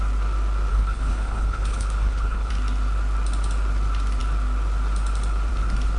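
Computer keyboard keystrokes in about six short clusters of quick clicks, starting about one and a half seconds in, over a steady low electrical hum and a faint steady tone.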